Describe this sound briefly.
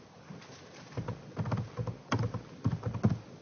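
Typing on a computer keyboard.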